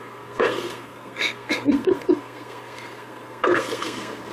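A cup knocking and clattering on a hardwood floor as cats bat at it and one gets its head stuck inside. A sharp knock about half a second in, a quick run of about five knocks around two seconds in, and another sharp knock near the end.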